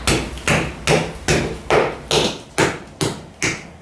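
A potter tapping the inside wall of a hand-built raku tea bowl's soft clay with a rounded white tool while shaping it. There are about ten quick, even knocks, roughly two or three a second.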